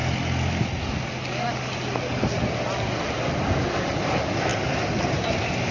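Roadside outdoor ambience beside a highway: passing vehicle traffic, with a low steady engine hum that fades out about halfway through, wind on the microphone and indistinct voices.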